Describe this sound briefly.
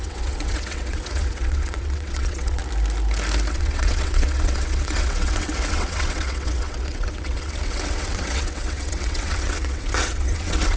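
Sulcata tortoise biting and chewing soft papaya, with scattered wet, crackling bites and sharp beak clicks.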